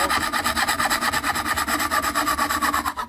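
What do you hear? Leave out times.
Magic Saw hand saw's thin high-carbon steel blade cutting a curve through a wooden board in quick, even back-and-forth strokes.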